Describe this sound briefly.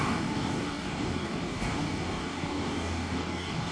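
Top-station machinery of a detachable Doppelmayr-Garaventa Telemix combination lift running with gondola cabins only: a steady hum and rumble of the drive and rollers.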